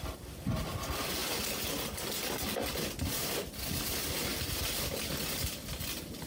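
Rummaging through craft supplies: irregular rustling and small knocks as things are handled and moved, with one louder thump about half a second in.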